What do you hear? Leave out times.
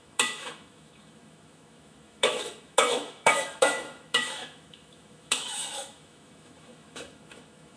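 A metal ladle and spatula scrape and clank against a wok as noodles are stir-fried.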